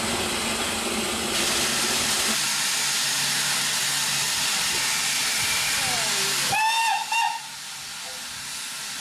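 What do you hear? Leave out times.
Steam hissing from an SE&CR H class tank locomotive.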